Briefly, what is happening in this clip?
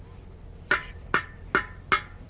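Sharp, ringing knocks, as of something hard struck repeatedly.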